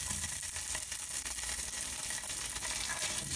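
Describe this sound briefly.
Shredded chicken and melting cheese sizzling and crackling in a nonstick frying pan.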